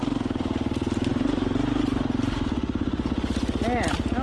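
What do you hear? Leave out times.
KTM 350 EXC-F's single-cylinder four-stroke engine, with an FMF exhaust, running at low speed on tight trail.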